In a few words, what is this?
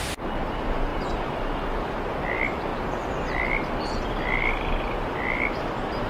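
animal calls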